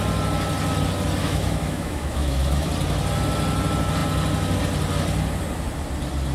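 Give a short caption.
1985 Ford F600 bucket truck running, its 6.1L V8 gas engine a steady drone.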